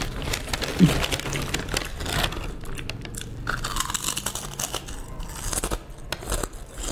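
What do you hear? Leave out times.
Close-up crunching, biting and chewing of Balaji crisps, with plastic snack packets crinkling and tearing.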